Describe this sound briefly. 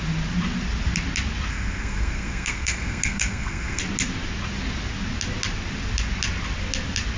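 Buttons on a Baofeng UV-5R handheld radio's keypad being pressed while a frequency is keyed in: about three dozen short, sharp clicks at an uneven pace, mostly in quick pairs.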